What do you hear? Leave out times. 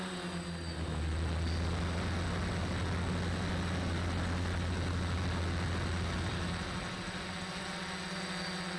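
DJI drone's electric motors and propellers buzzing, heard close from the aircraft's own camera.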